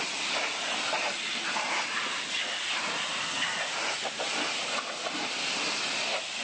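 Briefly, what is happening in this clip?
Pressure-washer jet spraying water against a car's wheel and body panels: a steady, continuous hiss.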